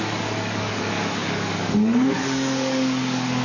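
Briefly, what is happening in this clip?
2023 Nissan Z's twin-turbo VR30 V6 running on a dyno.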